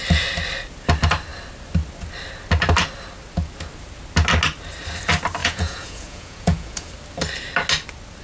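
Irregular taps and knocks of a wood-mounted rubber stamp being inked on an ink pad and pressed onto cardstock on a desk, a dozen or so in all.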